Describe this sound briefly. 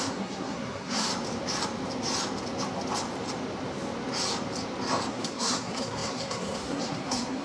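A coin scratching the latex coating off a lottery scratch-off ticket: runs of quick, short rasping strokes with brief pauses between them.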